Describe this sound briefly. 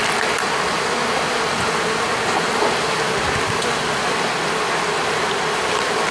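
Honeybees from an opened hive buzzing steadily in a continuous hum. A few short sharp clicks come from the wooden frames being handled.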